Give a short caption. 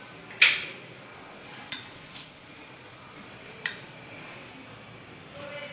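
A spoon clinking and tapping against a steel mixing bowl: a few separate sharp clinks.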